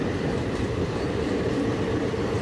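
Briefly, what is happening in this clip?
Passenger coaches of an Indian Railways express train rolling past close by as it picks up speed after departure: a loud, steady rumble and clatter of wheels on the track.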